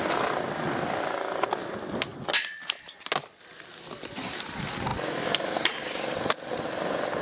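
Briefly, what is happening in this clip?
Skateboard wheels rolling over concrete, broken by repeated sharp clacks of the board popping and landing, with trucks scraping along a concrete ledge.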